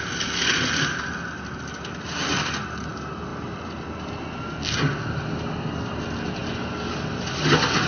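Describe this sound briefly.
New Holland tracked skid steer with a forestry mulching head running under load, its spinning rotor grinding through olive brush: a steady machine din with irregular louder surges as the head bites into wood.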